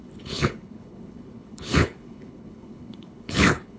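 A kitten sneezing three times, each a short sharp burst, with the last the loudest.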